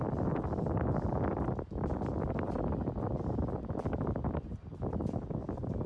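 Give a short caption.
Wind buffeting the microphone.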